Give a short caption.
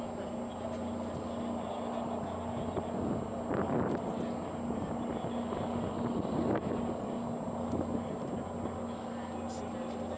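Steady low engine hum.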